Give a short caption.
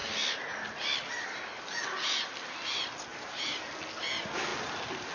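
Gulls calling repeatedly: many short, harsh cries, several overlapping, over a steady background hiss.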